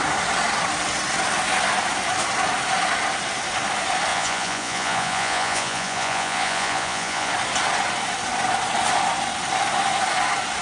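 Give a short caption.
Small 50 kg chocolate refiner conche running on test.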